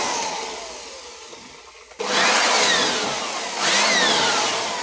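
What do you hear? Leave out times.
Handheld electric air blower blowing dust out of a power amplifier's chassis.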